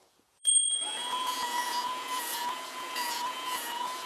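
Wahuda benchtop jointer running, coming in abruptly about half a second in with a steady, high motor whine over an even rushing noise.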